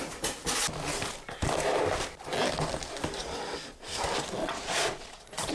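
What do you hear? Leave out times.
Cardboard boxes being handled: a shoebox scraping and rustling against the sides of a larger shipping carton as it is lifted out and set down on a table, with a few light knocks.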